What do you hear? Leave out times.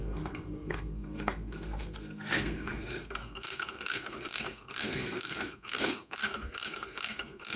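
Ratchet wrench clicking on a socket extension as the clutch spring bolts on a Hyosung GD250N's pressure plate are turned.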